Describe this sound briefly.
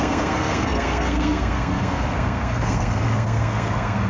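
Steady multi-lane freeway traffic noise.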